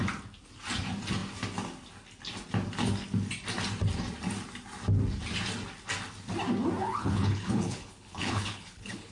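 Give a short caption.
Rubber boots treading and grinding a wet mash of vegetables and food in a puddle of liquid: irregular squelching, squishing and crackling under the soles.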